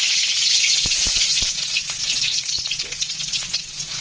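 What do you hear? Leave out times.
Cumin seeds and fresh green leaves sizzling and crackling in hot oil in a metal kadai, the tempering just started.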